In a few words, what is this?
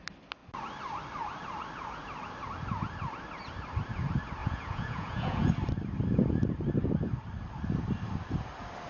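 siren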